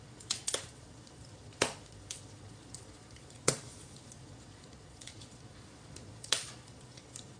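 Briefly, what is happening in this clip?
Wood fire crackling in a fireplace.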